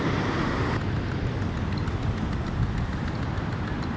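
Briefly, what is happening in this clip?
Muddy canal water rushing and churning over a canal fall under a small bridge, a steady, loud noise of water.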